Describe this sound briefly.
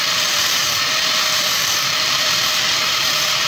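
A small handheld rotary tool with an abrasive bit polishing the inside of a steel hammer head's eye.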